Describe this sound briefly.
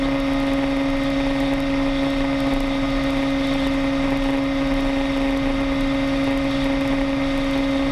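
A vehicle travelling at a steady highway speed: a constant drone that holds one pitch throughout, over steady road and wind noise.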